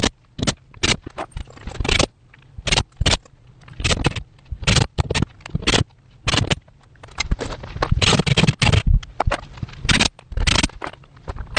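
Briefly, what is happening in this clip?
A run of sharp knocks and clicks as a plywood wall sheet is fastened to the wall framing.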